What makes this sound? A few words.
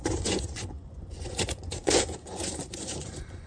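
handling noise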